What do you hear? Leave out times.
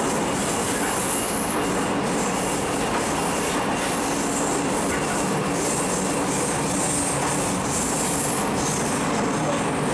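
Interior running noise of a JR 209 series 3100 subseries electric train, the GTO-VVVF car with MT68 traction motors, travelling between stations: a steady rumble of wheels on rail and motors.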